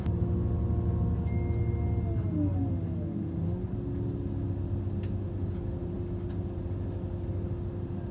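Regional train running, heard from inside the passenger car: a steady low rumble and hum from the drive and wheels, with a set of drive tones that glide down in pitch about two seconds in and then hold steady.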